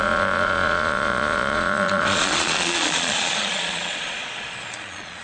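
Hoover Jet N Wash carpet washer's solution pump running with a loud droning buzz while being primed, with no liquid through it yet. About two seconds in there is a click and the drone gives way to a hiss that slowly fades.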